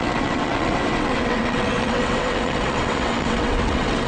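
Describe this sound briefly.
Double-decker bus running in service.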